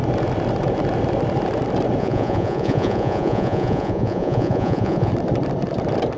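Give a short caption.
Loaded truck's diesel engine heard from inside the cab, running steadily at low road speed.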